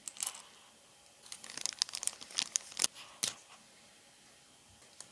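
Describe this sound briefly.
Small metal pieces of a sealing-wax kit handled and set down: light clinks and taps of a brass wax spoon and seal stamp against a metal wax-melting stove and the box insert, scattered with short pauses.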